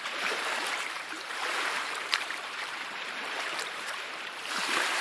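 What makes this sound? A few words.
waves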